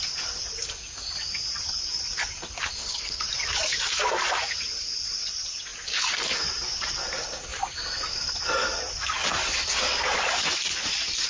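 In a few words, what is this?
animal call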